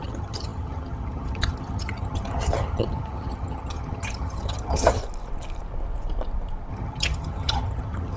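A person chewing a mouthful of rice with pork and vegetables close to the microphone, with irregular sharp mouth clicks.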